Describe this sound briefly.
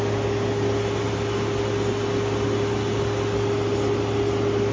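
Steady electrical-mechanical hum with one constant mid-pitched tone over a low drone and a faint hiss.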